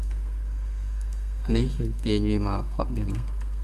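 A few computer keyboard key presses, mostly near the start, over a steady low electrical hum.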